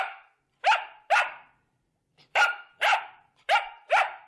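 Dog barking seven times: one bark, then three quick pairs of short, sharp barks.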